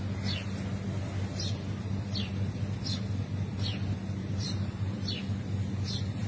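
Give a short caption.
A small bird chirping over and over.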